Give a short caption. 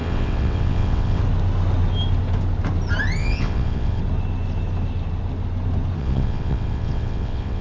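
A Daewoo city bus engine running at a stop, a steady low hum with road noise.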